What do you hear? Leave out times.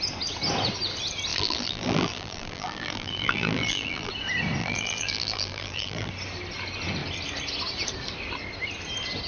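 A chorus of small birds chirping and singing, many short high calls overlapping without a break, with a few soft knocks now and then.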